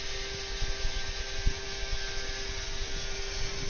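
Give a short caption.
Small electric motor of a LEGO Power Functions vehicle whirring with a steady whine, over an uneven low rumble with small knocks.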